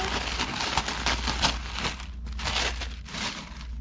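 Tissue-paper wrapping crinkling and rustling in irregular bursts as it is torn open and pulled back by hand, dying down near the end.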